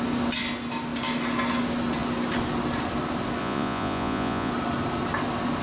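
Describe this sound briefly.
Aluminium speed square clinking against a steel bar and the saw's steel vise as it is set against a fresh cut to check the angle.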